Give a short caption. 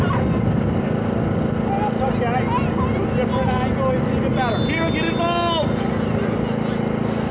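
Distant shouting of players and coaches across a soccer pitch.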